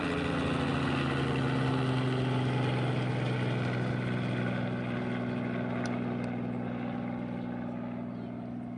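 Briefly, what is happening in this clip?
Small helicopter flying overhead.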